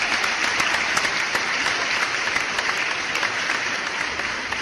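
Audience clapping, a dense patter of many hands that slowly dies down.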